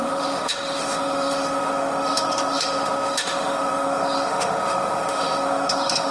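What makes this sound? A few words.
wrench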